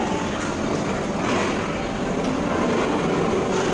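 Steady rolling noise of ride-on swing cars' small plastic wheels running across a hard play floor, heard in a large indoor room.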